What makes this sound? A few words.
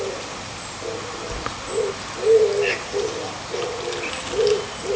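pigeon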